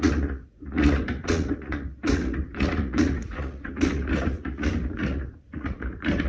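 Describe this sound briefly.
A busy run of short knocks, rustles and footsteps as a person moves about and opens white folding closet doors by hand.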